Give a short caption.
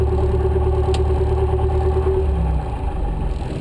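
Single-engine light aircraft's engine running steadily.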